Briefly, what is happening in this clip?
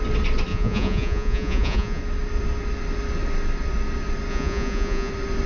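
Inside an ADL Enviro400 double-decker bus converted from diesel to hydrogen fuel-cell electric drive.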